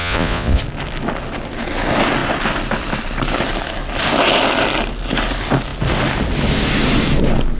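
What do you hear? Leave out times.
Soapy bath sponges squeezed by rubber-gloved hands.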